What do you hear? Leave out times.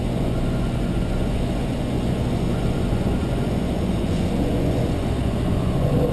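Ready-mix concrete truck's diesel engine running steadily while it discharges concrete down its chute, a constant low hum.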